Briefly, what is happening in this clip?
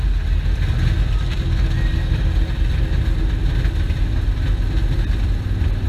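Car engine running steadily at cruising speed, heard from inside the car, with low road rumble.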